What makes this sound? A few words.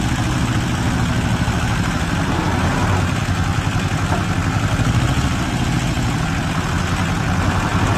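tractor engine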